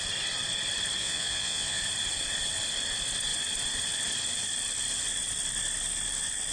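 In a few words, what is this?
insects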